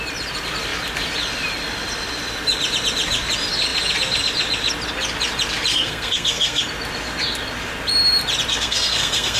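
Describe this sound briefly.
Great-tailed grackles calling.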